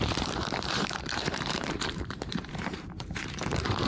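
A zip-top plastic bag of soft plastic fishing worms crinkling and rustling as it is handled and rummaged through, loudest in the first second or so.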